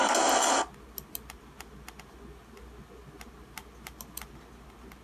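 Film audio playing from the computer's speakers stops abruptly about a second in, followed by scattered clicks of a computer keyboard being typed on.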